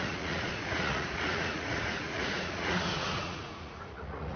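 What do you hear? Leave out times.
Amtrak Acela Express electric high-speed trainset passing at speed: a loud, steady rush of wheel and air noise with quick, evenly spaced clicking as the wheels cross rail joints.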